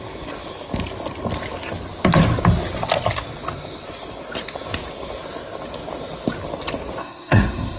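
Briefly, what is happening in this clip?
Wooden spoon stirring chicken pieces in liquid in a stainless steel pot, with wet sloshing and irregular knocks and scrapes against the pot, a few of them louder.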